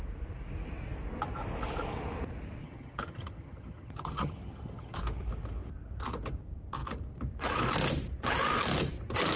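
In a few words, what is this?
impact wrench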